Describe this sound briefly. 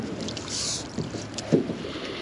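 Handling noise aboard a small boat while magnet fishing: scattered knocks and bumps on the hull, with several short hissing rushes.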